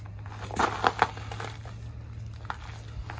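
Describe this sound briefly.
Garden hose watering wand with a shower head spraying water onto loose soil.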